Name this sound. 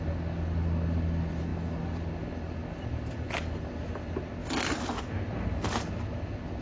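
traffic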